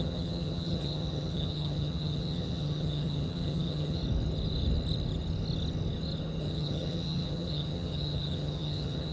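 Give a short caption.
Night chorus of crickets: a steady, fast-pulsing high trill.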